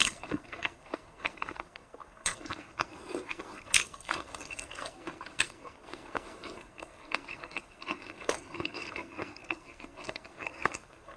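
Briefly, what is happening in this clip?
A person biting into and chewing grilled sausage, with many irregular sharp mouth clicks throughout.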